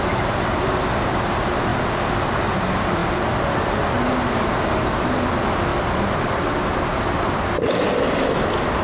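Steady wind noise on the microphone out on an open ship deck, with a sudden short, louder noise near the end.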